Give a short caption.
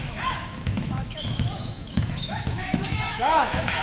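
Basketball dribbled on a hardwood gym floor during a game, with players and spectators calling out.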